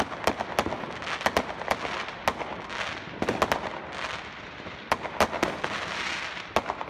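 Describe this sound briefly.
Fireworks and firecrackers going off all around: many sharp bangs and pops at irregular intervals, with a few stretches of hissing crackle in between.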